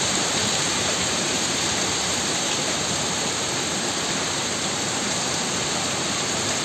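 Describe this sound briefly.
Heavy rain pouring down in a steady, even hiss.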